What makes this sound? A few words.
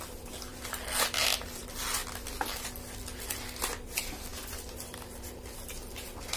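paper wrapper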